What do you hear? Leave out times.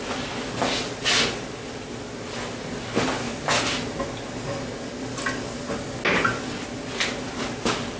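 Hot glass canning jars being lifted out of a pressure canner with a jar lifter and set down on a towel-covered counter.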